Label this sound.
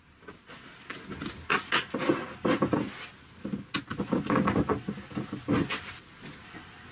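power drill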